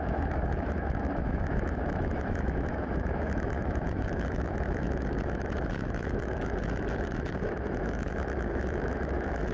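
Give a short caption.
Mountain bike rolling steadily over a gravel path, its tyres crunching with many small ticks and rattles, under a constant wind rumble on the microphone.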